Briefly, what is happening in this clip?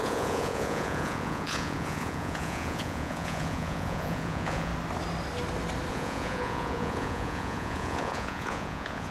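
Skate park ambience.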